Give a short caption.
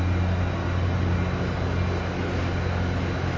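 Diesel-hauled passenger train pulling out and picking up speed.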